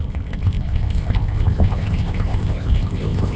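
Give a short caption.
Kayak under way on its electric trolling motor: a steady low hum with water rushing and trickling along the hull.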